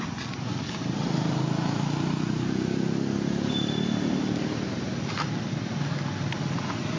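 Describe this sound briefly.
Motor vehicle engines running.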